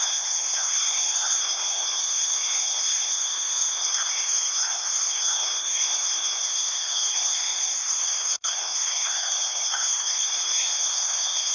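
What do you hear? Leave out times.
Night chorus of crickets and other insects: steady high-pitched trilling, with scattered short chirps at a lower pitch.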